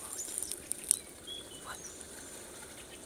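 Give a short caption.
Shallow water trickling and sloshing as beavers wade and work in a muddy channel, with small high chirps and clicks scattered throughout.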